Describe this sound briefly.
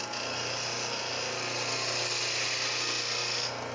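Wood lathe running with a steady motor hum while a hand-held tool rubs against the spinning wooden cylinder.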